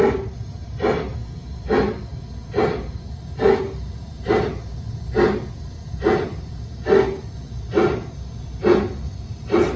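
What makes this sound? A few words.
model train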